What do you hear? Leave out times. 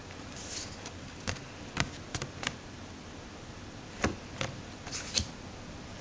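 Stiff art cards being handled and swapped by hand: scattered light clicks and taps, with a couple of brief rustles of card sliding over card, over a steady background hiss.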